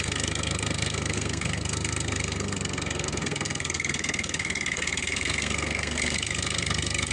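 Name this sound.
engine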